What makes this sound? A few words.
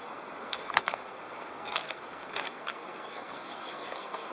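camera handling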